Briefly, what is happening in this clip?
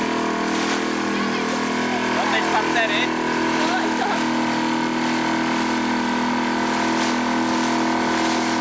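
Outboard motor of a small open boat running steadily at cruising speed, with water and wind rushing past.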